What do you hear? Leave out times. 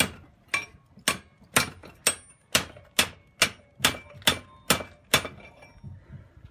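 Hand hammer striking hot steel on a small $15 anvil, forging a bend into a hatchet's handle bar.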